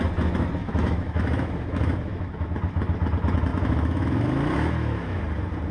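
Yamaha Virago 125's small air-cooled V-twin running at idle, with one rev that rises and falls back about four seconds in.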